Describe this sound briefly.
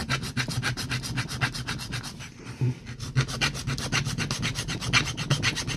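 Flat hand file scraping back and forth over the edge of a small plastic model-truck part, filing down a side that sticks out.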